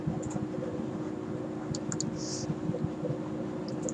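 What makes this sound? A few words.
stylus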